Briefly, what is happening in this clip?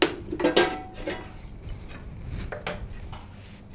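A spoon scraping and knocking against a kadhai and plate as thick, cooked besan batter is scooped out and spread.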